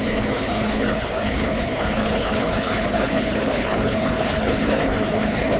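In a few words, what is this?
machine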